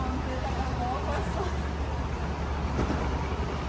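Steady low traffic and engine rumble from vehicles at an airport curbside, with faint voices talking.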